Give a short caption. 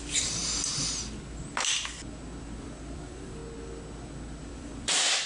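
Air rifle shots.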